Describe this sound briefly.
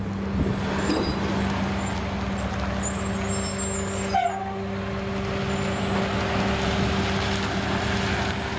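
A 1998 Dodge Ram 1500's 5.2-litre V8 petrol engine running steadily as the pickup drives slowly past and away, with tyre noise on gravel.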